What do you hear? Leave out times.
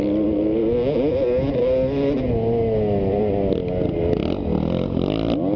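Motocross bike's engine heard on board while racing, its revs repeatedly climbing and dropping through the throttle and gear changes.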